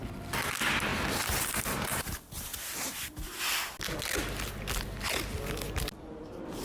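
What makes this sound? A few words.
packing noises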